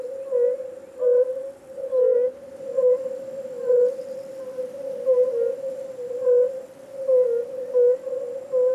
Benesti, Romania - Toads singing during the afternoon, in a field in Romania
During the afternoon in a field close to the small village of Benesti, some toads are singing, accompanied by a light wind and some birds.
Recording by an ORTF Setup Schoeps CCM4 microphones in a Cinela Suspension ORTF. Recorded on a Sound Devices 633.
Sound Reference: RO-180710T05
GPS: 44.662814, 23.917906
Recorded during a residency by Semisilent semisilent.ro/